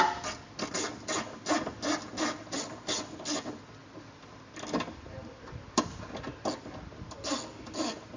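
Hand ratchet turning a 7 mm nut on an exhaust heat shield, its pawl rasping with each back-and-forth swing of the handle. The strokes come about three a second, stop for about a second near the middle, then start again.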